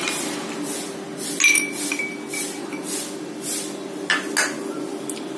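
Ice cubes going into a glass of rose milk, knocking against the glass: a few separate clinks, one about a second in with a short ringing tone, and a quick pair a little over three and a half seconds in.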